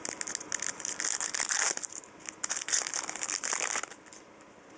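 A trading-card pack wrapper crinkling and tearing as the pack is opened by hand, in a run of irregular crackly bursts that die down about three and a half seconds in.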